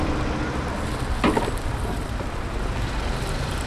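A hinged cast-iron egg-bread mold shut with one sharp metal clank about one and a half seconds in, over a steady low rumble of street noise.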